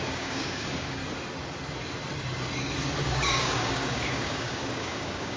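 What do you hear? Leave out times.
Freight train of autorack cars rolling past close by: a steady rumble of wheels on rail.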